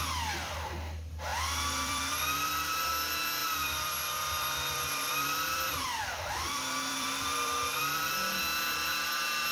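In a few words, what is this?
electric drill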